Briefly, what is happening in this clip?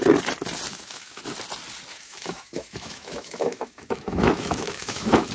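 Clear plastic shrink wrap crinkling irregularly as hands pull it off a hard plastic tool case, with short clicks and light knocks as the case is handled.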